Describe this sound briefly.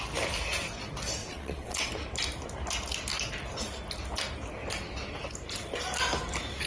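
A person chewing and biting food, with many short, crisp clicks of the mouth and food.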